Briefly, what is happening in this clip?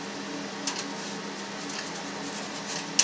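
Stainless steel wire cheese harp clinking and scraping against the walls of a stainless steel pan as it is drawn through set curd, cutting it into cubes.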